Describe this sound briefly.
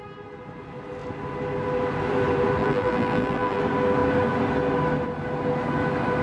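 SS8 electric locomotive and its passenger coaches running past with a rumble.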